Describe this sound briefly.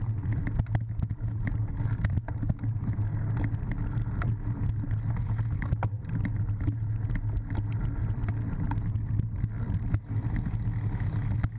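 Wind and ride rumble on a bike-mounted action camera racing cyclocross over rough grass and dirt: a steady low roar with frequent clicks and knocks as the bike bounces over the ground.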